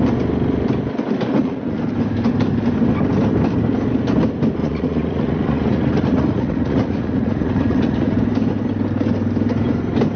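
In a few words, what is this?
ATV engine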